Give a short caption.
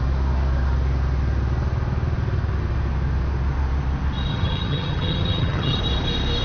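Street traffic of motor scooters riding past close by, with a steady low rumble.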